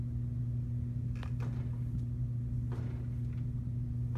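Steady low electrical hum of room tone, one even droning pitch with an overtone, with a few faint soft clicks or rustles over it.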